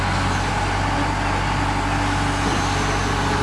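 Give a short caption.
Skid steer loader's engine running steadily as the machine works, lifting and carrying a slab of torn-up asphalt.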